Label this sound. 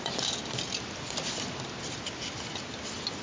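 wire on nails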